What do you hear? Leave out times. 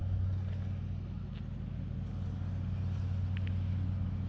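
Steady low engine hum, like a motor vehicle running, with a few faint clicks over it.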